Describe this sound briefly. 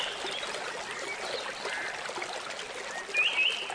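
Shallow river rushing over rocks in a steady stream.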